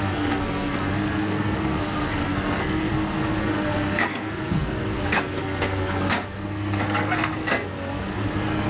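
A heavy diesel engine running steadily, with a cluster of sharp wooden knocks about halfway through as a hydraulic log grapple sets logs down on a truck's load of timber.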